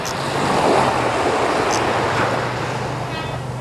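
Small waves washing up on a sandy beach, swelling and falling back twice. A short whining tone comes in near the end.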